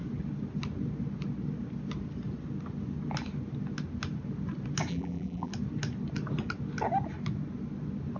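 Baby mouthing and chewing a plastic spoon: scattered small wet clicks and smacks, the sharpest about five seconds in, over a faint steady low hum.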